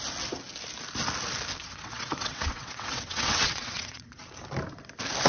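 A plastic bag crinkling and rustling as it is handled, in uneven bursts with a short lull just after the middle and a louder crackle near the end.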